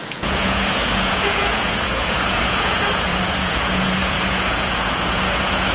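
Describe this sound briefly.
Rain pattering with scattered drop clicks.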